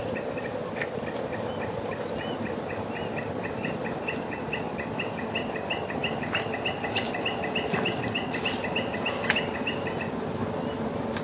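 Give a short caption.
Insects calling in swamp forest: a steady high buzz throughout.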